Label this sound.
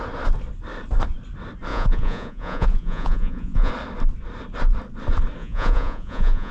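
breathing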